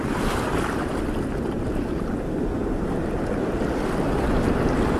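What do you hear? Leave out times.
Choppy sea waves sloshing and washing, with wind buffeting the microphone.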